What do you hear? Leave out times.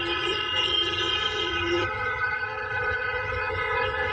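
Several car horns held down at once as a convoy of cars drives past, their steady tones overlapping.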